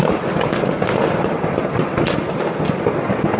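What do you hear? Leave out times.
Consumer New Year's Eve fireworks going off all across a city: dense, constant crackling and banging from many firecrackers and shells at once.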